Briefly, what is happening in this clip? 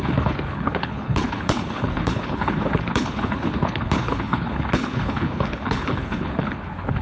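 Fireworks display.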